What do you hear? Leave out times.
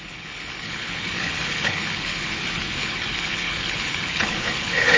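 Ground beef in taco-seasoning sauce sizzling in a stainless steel skillet as it is brought to a boil. A metal spatula scrapes and taps against the pan in two spells of stirring.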